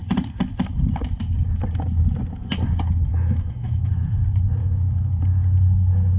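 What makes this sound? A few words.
airsoft gun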